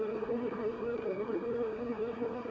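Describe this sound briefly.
DEVE elevator starting and travelling down.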